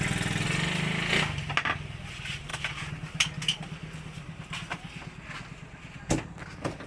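A small engine runs with a steady low throb and fades out about one and a half seconds in. A sharp knock comes near the end.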